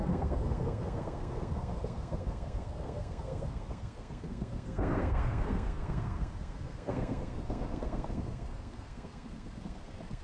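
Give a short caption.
Thunderstorm: thunder rumbling over steady rain.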